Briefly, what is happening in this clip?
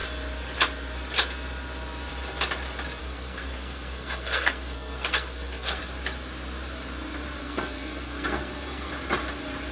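Hydraulic excavators at work, led by a Komatsu PC130 swinging and digging: a steady diesel engine drone with frequent sharp knocks and clanks from bucket and boom linkage.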